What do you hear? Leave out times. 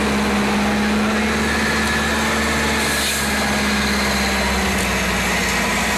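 Avia trial truck's diesel engine running steadily at low revs as the truck crawls slowly over rough ground.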